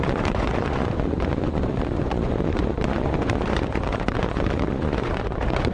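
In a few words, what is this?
car wind noise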